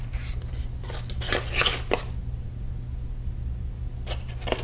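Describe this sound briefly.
Cardboard packaging insert and a thin plastic bag around a computer mouse rustling, crinkling and scraping as they are handled and pulled apart, in irregular bursts with light knocks. A steady low hum runs underneath.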